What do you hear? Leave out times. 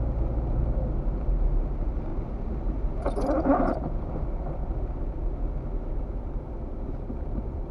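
Inside a car on a wet road: steady low road and engine rumble.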